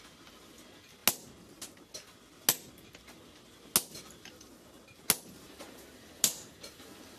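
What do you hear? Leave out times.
Sledgehammer blows on red-hot leaf-spring steel held in tongs on an anvil.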